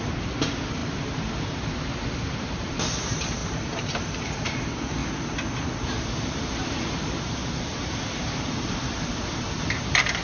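Strobel KA-ED automatic lapel roll-padding machine at work: a steady mechanical hum, a short hiss about two and a half seconds in, and a few sharp clicks, the loudest a double click near the end.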